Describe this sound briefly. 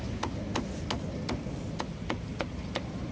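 Steel meat cleaver chopping through a roast duck onto a thick wooden log chopping block.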